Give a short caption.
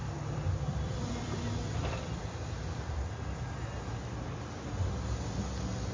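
Heavy diesel construction plant running steadily: tracked excavators and a mobile crushing or screening plant give a continuous low rumble, with a couple of brief louder knocks.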